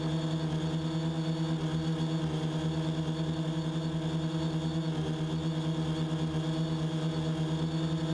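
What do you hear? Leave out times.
Drone's motors and propellers humming steadily while it hovers, one strong low drone with a stack of higher whining overtones.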